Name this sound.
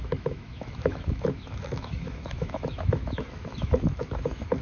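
stirring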